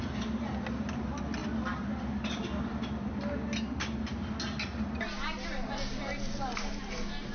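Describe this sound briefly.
Metal serving tongs and lids clinking against stainless-steel dim sum steamer baskets and a plate, in scattered sharp clicks, over a steady low hum and background chatter.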